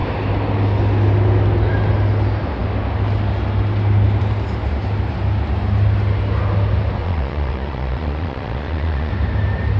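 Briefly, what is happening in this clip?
Outdoor city background.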